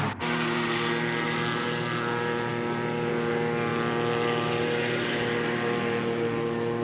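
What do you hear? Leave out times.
Small hovercraft's engine and propeller running at a steady speed as it moves across the water, a constant droning note.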